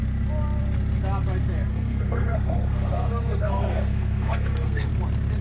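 Jeep Cherokee XJ engine idling steadily while the Jeep is held stopped on the rocks.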